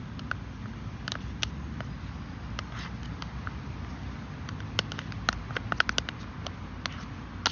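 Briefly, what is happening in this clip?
Steady low rumble of road traffic.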